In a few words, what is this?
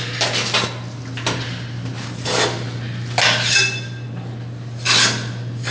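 trowel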